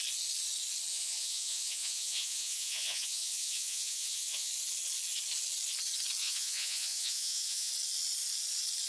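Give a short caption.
Garden hose with a sweeper nozzle spraying a steady, high-pitched jet of water against a brick wall.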